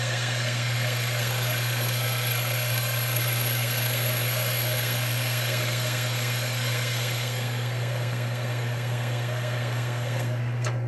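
Manual lathe running with a steady hum while a chamfer tool cuts a spinning aluminum part, a steady hissing cut that stops about ten and a half seconds in with a click. A faint steady whine follows near the end.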